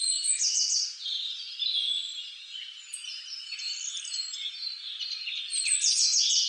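A chorus of songbirds chirping and singing over one another: quick buzzy trills, short falling whistles and scattered chirps. It thins out in the middle and grows busier again near the end.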